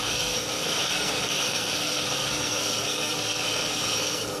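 Metal lathe turning steel at 400 RPM under power feed, a brazed carbide tool taking a one-millimetre cut: a steady hiss over a low machine hum, dipping briefly near the end.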